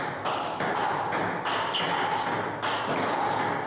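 Table tennis balls being hit back and forth in quick succession: sharp clicks of ball on bat and ball on table, several a second.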